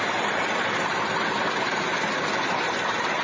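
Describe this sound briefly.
Tractor engine running steadily, driving a PTO chaff cutter whose enclosed flywheel blades spin and chop fodder, a loud continuous mechanical din.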